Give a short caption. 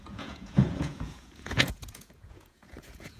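Irregular footsteps and knocks of people going down into a basement, mixed with handling noise from a phone held against a wall.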